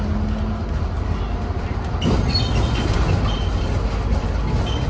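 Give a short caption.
Scania N230UD double-decker bus on the move, heard from inside on the upper deck: the steady low drone of its five-cylinder diesel and road rumble.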